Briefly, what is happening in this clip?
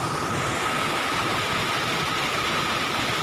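Steady rush of a waterfall and stream pouring over rock, with a thin steady high whine over it.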